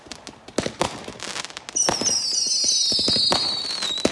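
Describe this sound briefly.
Consumer firework cakes going off in a fused sequence: a rapid run of sharp launch bangs and crackling bursts.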